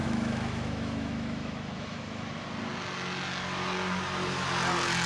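Historic racing car engines at speed on the circuit: a vintage racing car's engine going by, then the sound swelling as the next car comes on about four and a half seconds in.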